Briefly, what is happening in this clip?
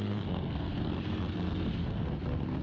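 KTM 500 single-cylinder four-stroke dirt bike engine running under way, with wind rushing over the microphone.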